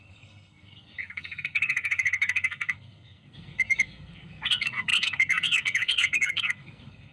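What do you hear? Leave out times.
Yellow-vented bulbul (trucukan) singing.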